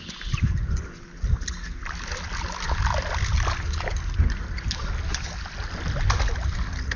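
Water lapping and trickling against a small fishing boat, with a low rumble on the microphone.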